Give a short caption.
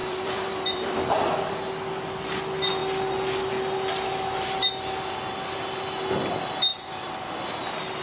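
Lely Juno feed-pushing robot running, a steady electric whir from its drive as it moves along and pushes the feed.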